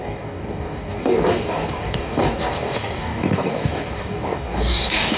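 Tennis serve: the racket strikes the ball sharply about a second in, ringing briefly in a large echoing hall. More ball impacts follow about a second apart, and a steady hiss comes in near the end.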